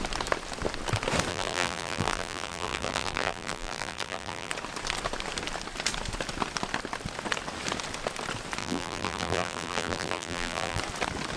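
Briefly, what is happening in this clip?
Heavy rain falling steadily.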